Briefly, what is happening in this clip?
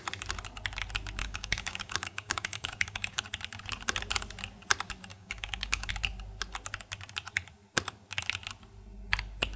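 Continuous fast typing on an Angry Miao Cyberboard mechanical keyboard with Cherry MX Red linear switches and GMK Red Samurai keycaps: a dense run of quick keystroke clacks, broken by a few short pauses.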